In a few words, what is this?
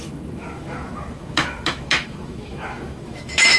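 hammer on metal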